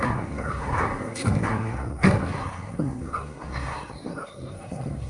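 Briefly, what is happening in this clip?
Chickens clucking, with a few sharp knocks of a hammer nailing corrugated metal roofing sheets.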